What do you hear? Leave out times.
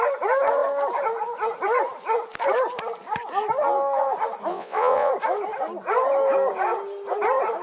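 Hunting hounds baying in long, drawn-out howling bays.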